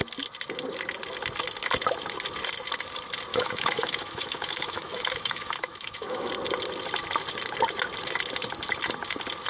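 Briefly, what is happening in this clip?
Underwater sound recorded by a camera below the surface: a steady wash of water noise with many small scattered clicks and crackles throughout.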